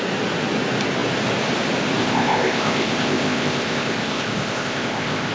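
Steady, even outdoor hiss with no distinct events.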